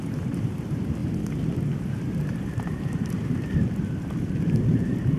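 Cinematic ambient rumble: a steady, deep, noisy roar like distant thunder, with a faint thin wavering tone coming in about one and a half seconds in.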